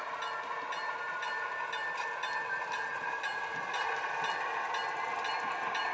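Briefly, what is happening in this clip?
Model railroad diesel switcher in New Haven paint running with a string of freight cars: a steady hum with held tones that grows louder as it comes closer.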